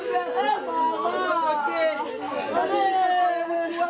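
A woman wailing in grief, a mourning lament of long drawn-out cries that slide up and down in pitch, with other voices around her.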